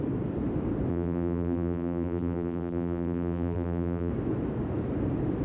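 Ocean surf and wind at the shore: a steady low rush of noise with no single wave crash standing out.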